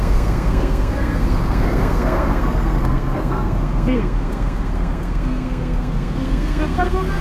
Av. Panorama, Panorama, León, Gto., Mexico - Nieves de Panorama, 18 de junio 2021.
Panorama Icecreams, June 18, 2021.
There is a street stand where you can gen icecreams from natural fruits made by the Mr. who attends you at the business. His name is Mickey.
I made this recording on June 18th, 2021, at 6:01 p.m.
I used a Tascam DR-05X with its built-in microphones and a Tascam WS-11 windshield.
Original Recording:
Type: Stereo
Es un carrito de nieves hechas de frutas naturales por el mismo señor que te atiende. Se llama Mickey.
Esta grabación la hice el 18 de junio de 2021 a las 18:01 horas.